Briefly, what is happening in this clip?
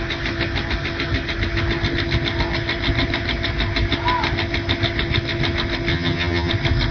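Homemade solenoid engine running.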